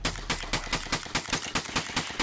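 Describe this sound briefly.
Rapid rifle fire.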